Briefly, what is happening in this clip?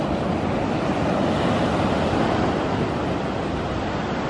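Ocean surf breaking and washing up a sandy beach.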